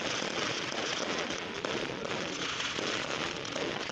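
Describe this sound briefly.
Aerial fireworks bursting overhead, a dense, unbroken run of bangs, pops and crackles.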